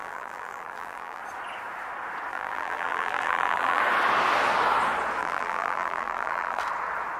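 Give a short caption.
Steady outdoor traffic noise.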